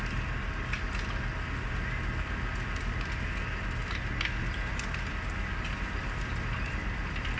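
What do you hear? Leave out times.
Flames of a burning apartment crackling.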